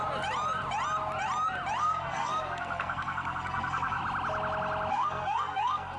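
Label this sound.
police siren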